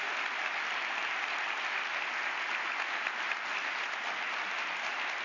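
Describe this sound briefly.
Large audience applauding.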